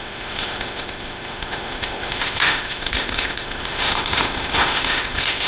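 Plastic film and an adhesive packing-slip pouch being peeled and torn off a cardboard box by hand: continuous crinkling and crackling, with one sharp snap a little before the middle.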